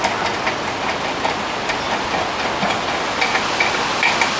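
Light, irregular metallic clicks of a 19 mm socket and nut being turned by hand onto a beadlock wheel's steel starter bolt, over a steady hiss.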